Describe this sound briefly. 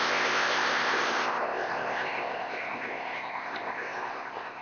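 Audience applauding.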